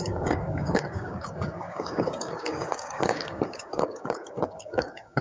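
Close-miked eating of a chocolate bar: crisp snapping bites followed by irregular crunching and chewing clicks, a few per second.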